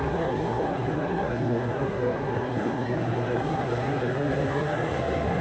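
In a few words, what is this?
engine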